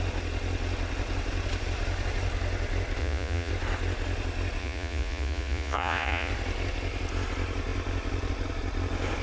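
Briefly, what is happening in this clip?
Motorcycle engine running with a steady low rumble.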